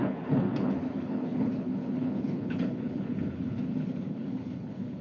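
Thunder: a sudden clap at the start, a second crack about half a second later, then a long low rumble that slowly fades.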